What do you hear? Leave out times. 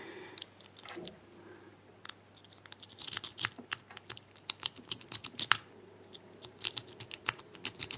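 A rake pick scraping in and out of the keyway of a Burg Wächter Look aluminium padlock under light tension, a fast run of small metallic clicks and scratches as it rattles over the pin stacks, in bursts with short pauses.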